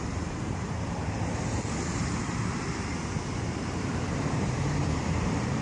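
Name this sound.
truck horn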